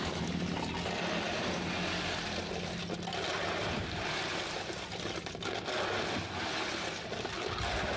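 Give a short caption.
A plastic scoop digging into a tub of ice cubes.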